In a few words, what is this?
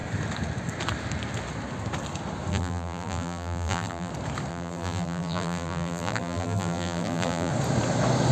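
footsteps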